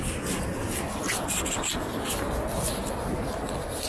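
Outdoor city street ambience: a steady low rumble with a run of short scratchy ticks and rustles over it, the loudest about one and a half seconds in.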